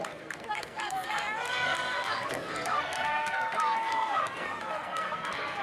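Spectators at a track meet talking and calling out over one another, with one voice holding a long call about halfway through.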